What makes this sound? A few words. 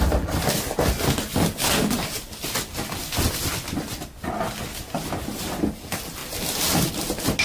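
plastic film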